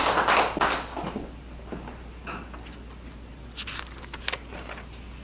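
Audience applause dying away about half a second in, then a quiet small room with a few soft taps and rustles.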